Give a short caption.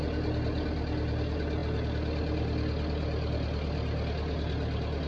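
Massey Ferguson 35 tractor engine running steadily, freshly started in near-freezing cold.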